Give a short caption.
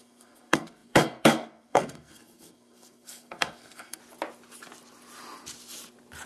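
A hand-held round drive punch being struck to cut holes in a leather strap.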